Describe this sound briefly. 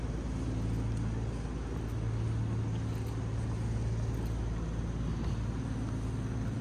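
Steady low rumble of a motor vehicle running, with a low hum that fades and returns a few times.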